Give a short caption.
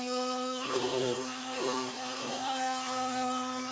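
Handheld electric heat gun running steadily, a loud, even motor-and-fan drone at one unchanging pitch. It is warming the fiberglass side skirt so it can be molded to the car's body.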